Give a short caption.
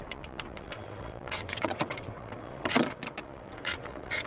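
Hand ratchet clicking in short runs as it tightens the single screw that holds the radiator fan in place.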